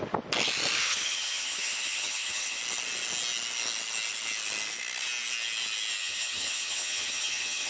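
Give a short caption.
Angle grinder with a cut-off disc grinding a steel block.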